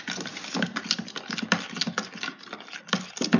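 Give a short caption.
A spoon stirring slime in a plastic tub, making quick irregular clicks, scrapes and squelches against the plastic.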